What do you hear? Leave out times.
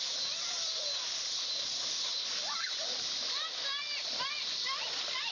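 Water splashing and sloshing in a swimming pool as a boy swims face-down and kicks, with a steady rush of water noise.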